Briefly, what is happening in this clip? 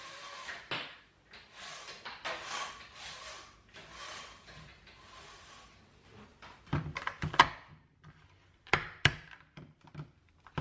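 Kitchen food-preparation handling: a long run of sharp clicks and knocks on the counter and chopping board, ending with a foil-lined fish bag crinkling as it is pulled open.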